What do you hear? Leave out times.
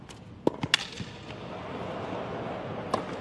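Tennis rally on a hard court: after a hush, a run of sharp, crisp racket strikes and ball bounces.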